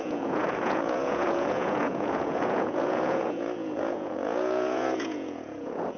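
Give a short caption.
Small off-road vehicle engine running under load, its revs rising and falling again and again as it rides over sand, with wind rushing over the helmet-mounted microphone.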